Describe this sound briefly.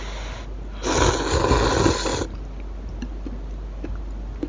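A person slurping instant ramen noodles: two softer rushes of air.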